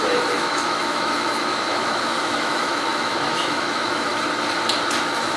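Steady room noise: an even hiss with a faint low hum and a thin high tone throughout, and no clear voice.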